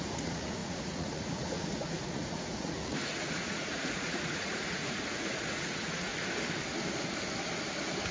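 Steady rushing hiss of outdoor forest ambience, like running water or wind, with no distinct events. Its tone brightens at a cut about two and a half seconds in.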